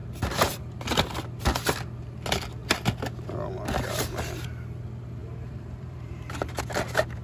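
Blister-carded Hot Wheels die-cast cars being flipped and pushed along store pegs: quick clicks and rattles of the cardboard-and-plastic packs knocking together. The clicks pause about four and a half seconds in and start again near the end, over a steady low hum.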